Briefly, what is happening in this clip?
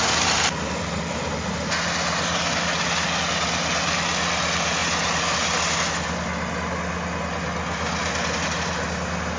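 Kubota combine harvester running while it cuts and threshes rice: a steady diesel engine drone with a hiss of threshing and cutting noise over it, louder in some stretches than others.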